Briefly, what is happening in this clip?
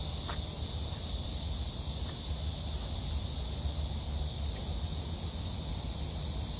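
Steady high-pitched insect chorus, a continuous even buzz, over a constant low rumble.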